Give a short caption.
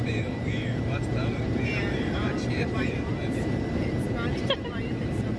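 Steady low engine and air noise inside an airliner cabin during the takeoff roll and climb.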